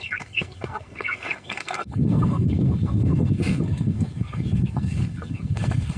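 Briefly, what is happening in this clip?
Young Basilan chickens peeping and clucking while they feed from a tray of dry feed, many short high chirps overlapping.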